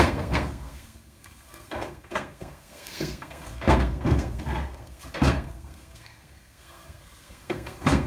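Irregular soft thumps and rustling, a handful of short bouts, as a green leg wrap is wound over white padding around a horse's lower leg.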